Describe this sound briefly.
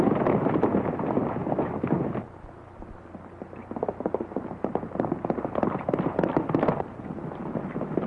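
Hoofbeats of a band of horses galloping, a dense rapid crackling clatter on an old film soundtrack.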